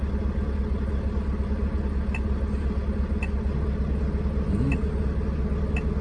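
Truck engine idling, heard from inside the cab as a steady low rumble, with a few short beeps from the GPS touchscreen as its menu buttons are tapped.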